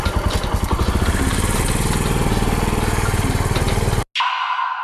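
Motorcycle engine running at low revs with a rapid, even beat. About four seconds in it cuts off abruptly, and a ringing tone follows and fades away.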